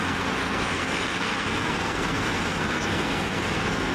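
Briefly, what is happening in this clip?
Hitachi hydraulic excavator's diesel engine running steadily under load as it digs soil and loads a dump truck.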